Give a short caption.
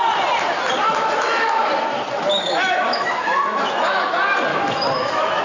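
Basketball game sounds in a gym: a ball being dribbled on the hardwood court and sneakers squeaking, with voices from players and spectators throughout.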